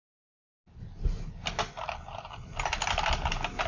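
Typing on a computer keyboard: a few separate key clicks starting about a second in, then a quick run of keystrokes near the end as a login password is entered.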